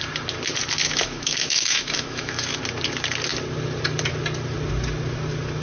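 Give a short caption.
Foil trading-card pack wrapper crinkling as cards are handled.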